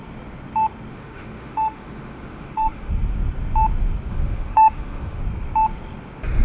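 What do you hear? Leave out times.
Propane forklift engines running as they carry concrete traffic barriers, with a high whine that slowly wavers in pitch over the rumble.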